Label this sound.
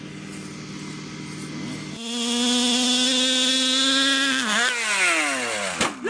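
RC truck engine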